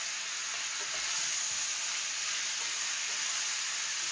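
Pork spare ribs and sausages sizzling steadily in a hot pan as they brown, being turned over in the pan.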